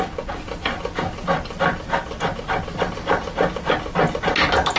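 Water-pump pliers working the nut on a toilet cistern's inlet shank, metal jaws scraping on the nut in short repeated strokes about three a second, with one sharper click about four and a half seconds in.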